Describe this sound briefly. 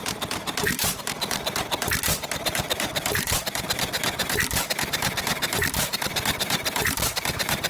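Monarch single-cylinder antique stationary gas engine running.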